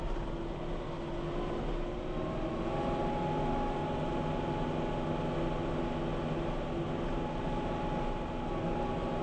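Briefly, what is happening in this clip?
Kubota M5-091 tractor's four-cylinder diesel engine working under load pushing snow, its pitch rising and falling.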